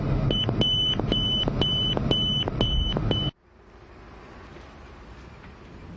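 MiG-29 cockpit sound over the intercom: a loud steady rush with a high warning tone beeping about twice a second, which cuts off suddenly a little over halfway through. After that comes a much fainter rush of distant jet and wind noise.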